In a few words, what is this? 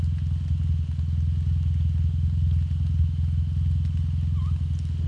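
raccoon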